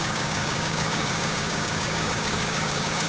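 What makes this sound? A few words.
car engine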